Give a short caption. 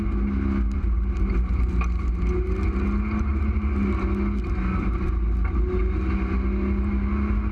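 Street stock race car's engine heard from inside its stripped-out cabin at race pace, its revs rising and falling through the laps over a heavy low rumble.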